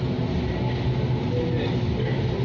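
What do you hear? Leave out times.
Supermarket ambience: a steady low hum from the refrigerated display cases and ventilation.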